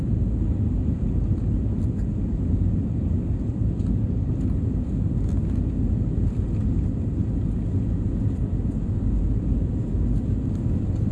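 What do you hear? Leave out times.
Passenger aircraft's engines heard from inside the cabin on the takeoff roll.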